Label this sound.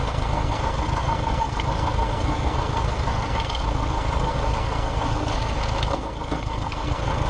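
aircraft engine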